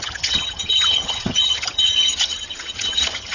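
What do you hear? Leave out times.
Metal tags on a Vizsla's collar clinking in short jingles several times as she moves about, with light splashes of her paws in shallow water.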